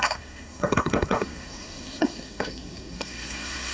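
A string of sharp taps and knocks from a wooden spoon working potato batter out of a stainless steel bowl into a frying pan, with a faint sizzle building near the end as the batter meets the hot buttered pan.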